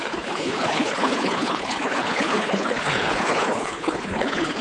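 Shallow water sloshing and splashing steadily around men wading and a small wooden outrigger boat moving through the water.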